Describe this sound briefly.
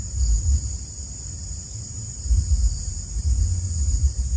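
Insects droning in a steady, high, unbroken band.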